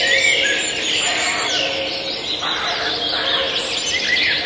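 Background birdsong ambience: many birds chirping and twittering in quick short calls, over a faint steady hum.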